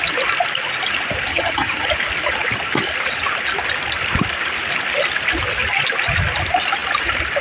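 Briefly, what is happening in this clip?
Shallow stream trickling over rock, a steady wash of water. Scattered light clicks and knocks of sticks being handled and tied run through it.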